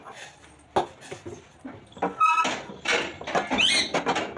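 A pet animal making several short, high-pitched calls in quick succession over the second half, some held on one note and some bending in pitch, with a sharp knock about a second in.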